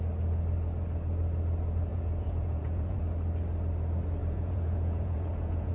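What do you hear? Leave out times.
Steady low drone of a sightseeing boat's engine while under way, over a rushing wash of water and wind.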